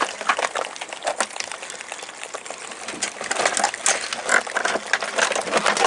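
Live Dungeness crabs moving in a wire crab trap: irregular clicks and scrapes of shells and legs against the wire mesh and against each other, busier in the second half.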